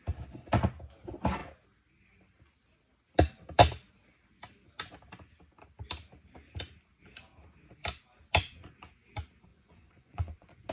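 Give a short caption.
Small irregular clicks, taps and knocks as the parts of a Bushmaster out-the-front automatic knife, its switch and handle cover, are fitted back together by hand and set against the workbench.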